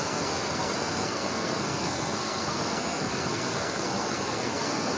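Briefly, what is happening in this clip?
Waterfall pouring steadily: an even, unbroken rush of falling water.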